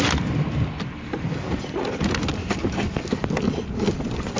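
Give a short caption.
Footsteps crunching on gravel, with knocks and rattles as the small boat with its gear is moved across the gravel.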